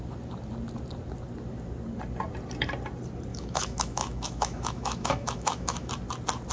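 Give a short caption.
A rabbit chewing cilantro close up: a rapid run of fine, crisp crunches as it munches the leaves and stems.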